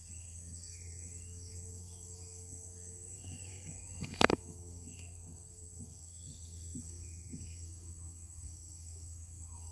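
Forest ambience: a steady high-pitched drone of insects with faint bird chirps scattered through it. One sharp knock about halfway through is the loudest sound.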